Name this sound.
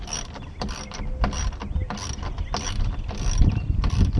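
rail clamp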